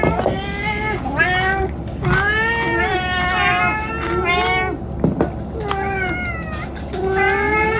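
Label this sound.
cat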